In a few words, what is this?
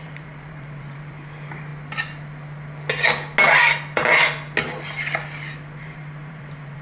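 spoon scraping pan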